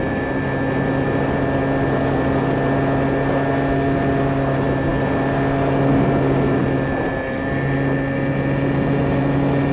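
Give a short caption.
Electric motor and propeller of a Hobby King Sky Eye RC plane running steadily in flight, a constant whine and hum with wind rushing over the onboard camera's microphone.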